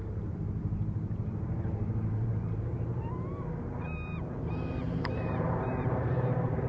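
Boeing Stearman biplane's radial engine heard from the ground as a steady low hum while it flies high overhead. A few short high chirps and one sharp click come in the middle.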